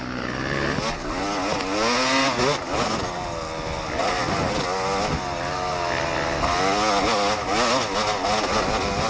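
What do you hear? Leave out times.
Yamaha YZ250 two-stroke dirt bike engine revving up and down continuously as the rider works the throttle along a woods trail, heard from the rider's own bike with wind noise.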